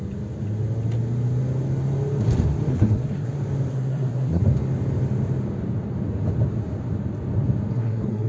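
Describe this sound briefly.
Car driving heard from inside the car.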